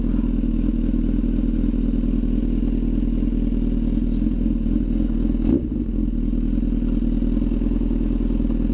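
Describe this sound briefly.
Honda CBR1000RR inline-four idling steadily through an aftermarket undertail exhaust.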